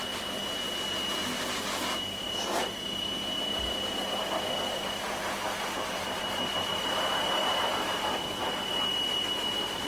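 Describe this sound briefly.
High-velocity pet force dryer running steadily: a loud rush of air with a steady high-pitched whine through it, the air noise swelling now and then as the nozzle moves.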